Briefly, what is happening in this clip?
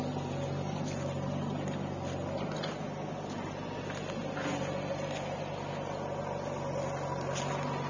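Tractor diesel engine idling steadily.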